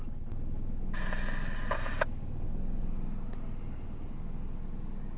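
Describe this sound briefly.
Heavy fire water tender truck's engine running steadily as it drives by.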